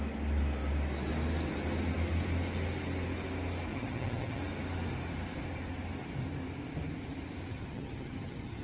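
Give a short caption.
ScotRail Class 156 diesel multiple unit idling at the platform with a steady engine hum.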